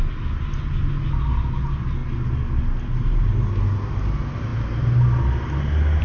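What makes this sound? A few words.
vehicle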